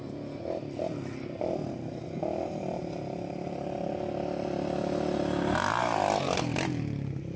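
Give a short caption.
M2R 140 pit bike's single-cylinder four-stroke engine being ridden, its pitch rising and falling with the throttle.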